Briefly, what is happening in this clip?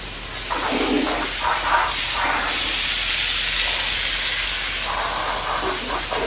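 Pressure washer jet spraying water onto a soaked rug and tiled floor: a steady hiss with splashing that comes and goes.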